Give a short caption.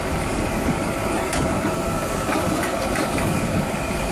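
Komatsu PC71 hydraulic excavator's diesel engine running steadily as it digs.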